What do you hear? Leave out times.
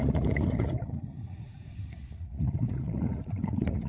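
Scuba regulator breathing underwater.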